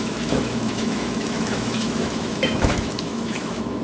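Bacon wrapped around pilot bread sizzling and crackling steadily in a cast iron skillet, thinning out near the end.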